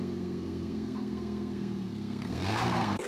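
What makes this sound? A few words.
car engine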